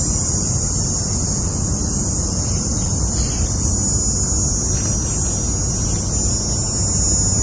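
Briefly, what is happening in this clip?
Steady high-pitched drone of insects over a low background rumble.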